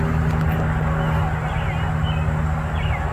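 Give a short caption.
Steady low motor drone.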